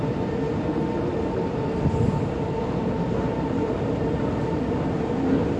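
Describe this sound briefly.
MRT train noise in an elevated metro station: rail rumble with a steady electrical hum throughout.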